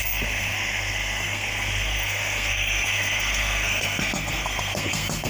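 Hands pressing paratha dough on a granite counter: a steady kitchen hiss with a quick run of light, irregular clicks and taps about four seconds in, as rings and bangles knock on the stone.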